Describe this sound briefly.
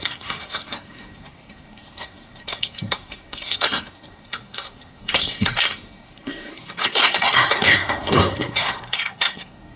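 Scattered clicks and light metallic clatter as a UPS outlet panel, its wires and screws are handled on a steel bench.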